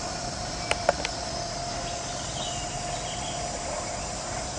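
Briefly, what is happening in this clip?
Outdoor ambience.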